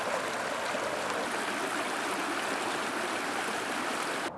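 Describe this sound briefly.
Creek water flowing over rocks.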